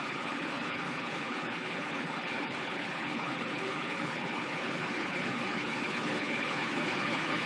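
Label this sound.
electric locomotive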